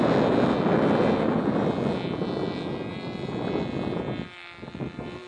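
Homemade plastic RC model airplane in flight, its motor and propeller giving a steady whine. A louder rushing noise underneath falls away about four seconds in, leaving the whine fainter.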